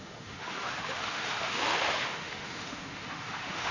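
Small sea waves washing onto a pebble-and-shell shore, the surf noise swelling and easing, loudest about two seconds in.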